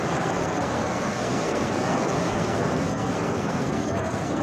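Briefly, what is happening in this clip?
Heavy hurricane surf crashing and wind blowing in a steady roar.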